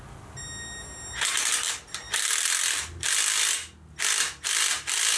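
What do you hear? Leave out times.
Hand ratchet wrench clicking through about a dozen short strokes at an irregular pace while a valve spring is being compressed on a Hemi V8 cylinder head.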